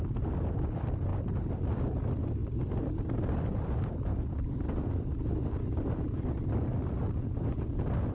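Heavy wind buffeting on the microphone of a Harley-Davidson motorcycle riding at road speed, over the low, steady drone of its engine and road noise.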